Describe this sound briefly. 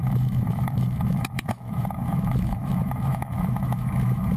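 Loud, steady wind rumble buffeting the microphone of a bike-mounted action camera riding at race speed in a bunch of road cyclists.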